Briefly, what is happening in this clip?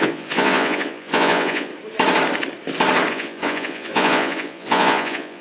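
Gunfire: a stretch of rapid crackling automatic fire.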